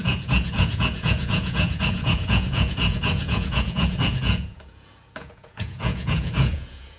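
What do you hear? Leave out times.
Hand rasp scraping across a wooden pipe blank held in a vise, shaping the pipe.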